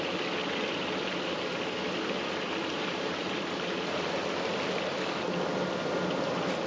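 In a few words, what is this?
frying oil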